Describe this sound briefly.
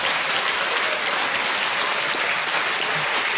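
Live audience applauding, a steady sustained clapping.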